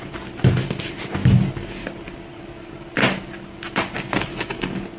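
A small knife cutting the packing tape on a cardboard parcel, with scattered rustles, taps and knocks as the box is handled. A low thump comes about one and a half seconds in, and the sharpest, loudest click about three seconds in.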